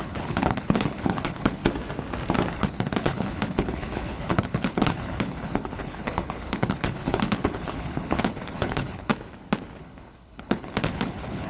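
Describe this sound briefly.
Fireworks display.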